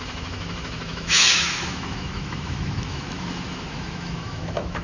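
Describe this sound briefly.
Garbage truck's engine idling steadily.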